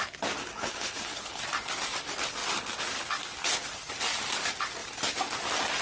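Tissue paper rustling and a clear plastic garment bag crinkling as hands unwrap a T-shirt, with a few sharper crackles.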